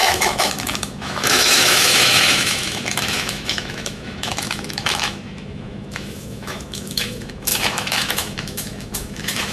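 Clear plastic parts bag crinkling as it is cut open with scissors and emptied, with a loud rustling rush about one and a half seconds in as the LEGO pieces spill onto a wooden table. Then scattered light clicks and rattles of plastic pieces being spread out by hand.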